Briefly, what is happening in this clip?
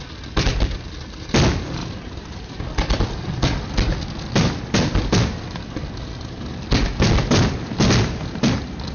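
Fireworks display going off.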